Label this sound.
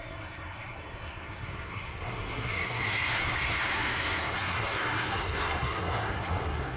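jet airliner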